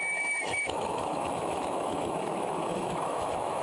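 Miniature railway carriages rolling close past, their wheels clicking and clacking over the rail joints with a steady rolling rumble. A high steady tone stops just under a second in.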